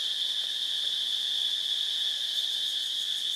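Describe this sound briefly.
A steady, unbroken, high-pitched insect drone: a chorus of forest insects holding one strong even pitch with a fainter lower one beneath it.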